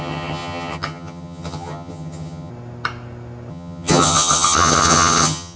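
Wire-feed welder arc crackling for about a second and a half as a tack weld is laid, fixing a steel oxygen-sensor bushing to a steel exhaust adapter. Before it come a few faint clicks.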